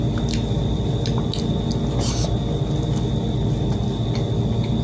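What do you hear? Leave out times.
Chewing and a few light clicks of a spoon against a plate, over a steady high cricket trill and a low hum.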